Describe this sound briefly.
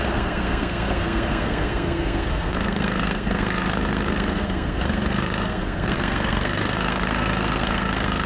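Morgan Super Aero three-wheeler's V-twin engine running hard at racing speed, heard from the open cockpit with wind noise on the microphone.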